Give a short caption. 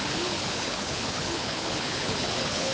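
Steady rush of Shirahige Falls, water pouring down the cliff face into the river below. Faint voices come through now and then.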